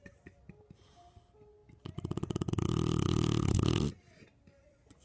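A sleeping dog snoring. Quiet, crackly breathing gives way about halfway through to one loud, rattling snore lasting about two seconds, then it falls back to quiet breathing.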